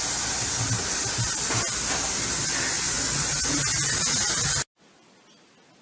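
Steady hiss of a bathroom sink tap running, stopping abruptly about four and a half seconds in, followed by near silence.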